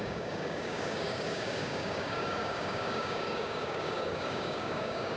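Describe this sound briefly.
F-35 fighter jets' Pratt & Whitney F135 turbofan engines.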